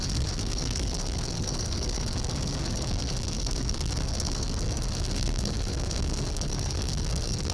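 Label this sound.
aircraft engine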